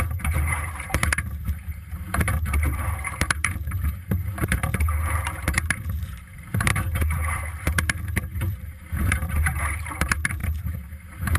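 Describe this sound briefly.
Single scull being rowed.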